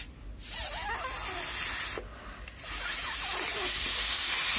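A child blowing hard into a folded paper lotus to puff it open: two long breathy blows, each about a second and a half, with a short pause between.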